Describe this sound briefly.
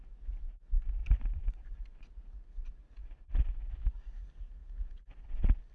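Wind buffeting the microphone as a low, gusty rumble, with crunching snowshoe steps in snow.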